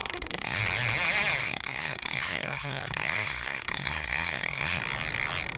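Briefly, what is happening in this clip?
Fly reel's click-and-pawl drag ratcheting as a hooked salmon pulls line off.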